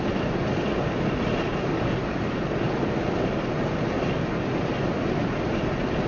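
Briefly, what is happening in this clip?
Steady tyre and wind noise of a car driving along a paved road, with no breaks or sudden events.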